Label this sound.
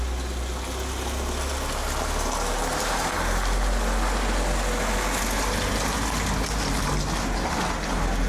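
liquid pouring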